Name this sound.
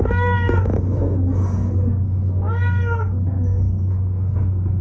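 cat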